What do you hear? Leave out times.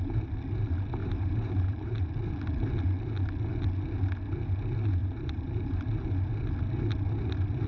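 Steady low rumble of wind and road noise on a bicycle-mounted action camera's microphone as a road bike rides along.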